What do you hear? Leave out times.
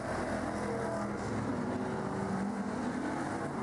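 Engines of several old demo-class race cars running hard as the pack laps a short paved oval, their overlapping engine notes rising and falling as they pass.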